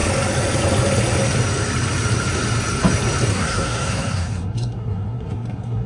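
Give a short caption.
Tap water running hard into a stainless-steel sink.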